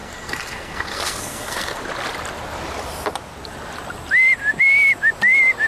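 Wading steps and water washing around the legs as a plastic sit-on-top kayak is slid off the sand into shallow river water, with one sharp knock a little past three seconds in. From about four seconds in, someone whistles a run of four or five short, clear notes at one pitch.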